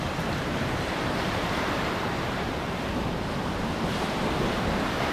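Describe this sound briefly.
Small surf breaking and washing up on a sandy beach, a steady rush of water, with wind buffeting the microphone.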